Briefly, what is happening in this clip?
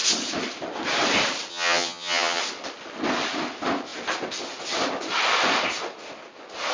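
Repeated rubbing and scraping on vinyl sheet flooring as it is worked into the base of the wall.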